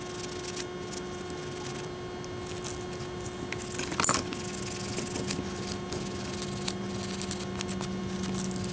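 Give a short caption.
Rusty metal parts of an antique Model T screw jack being sloshed and scrubbed by gloved hands in a plastic tub of rust-removal solution: splashing liquid, wet scraping and sharp knocks of metal here and there, over a steady hum.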